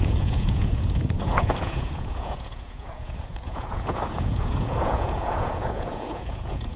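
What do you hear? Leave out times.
Downhill mountain bike descending a dirt trail: wind buffeting the helmet-camera microphone, tyres rolling over dirt and gravel, and the bike rattling over bumps.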